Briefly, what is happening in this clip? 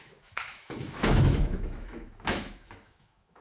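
Metal-framed bi-fold glass patio doors being slid and folded shut: two sharp clicks.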